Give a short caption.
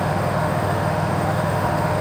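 Indesit front-loading washing machine on its spin cycle, the drum spinning at a constant speed: a steady, loud hum with a high whine over it, unchanging throughout.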